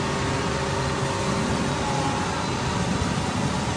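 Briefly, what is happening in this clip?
Hand-pressing belt sander running steadily, giving a constant noisy hum from the long sanding belt and its motor while the pressure pad is worked along the belt over wooden panels.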